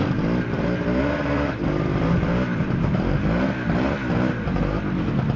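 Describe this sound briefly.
Ski-Doo snowmobile engine idling steadily.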